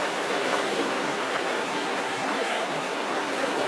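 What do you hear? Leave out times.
Small sea waves washing, a steady even hiss.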